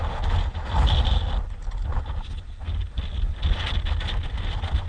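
Wind buffeting an action camera's microphone, a steady low rumble with a stronger gust about a second in.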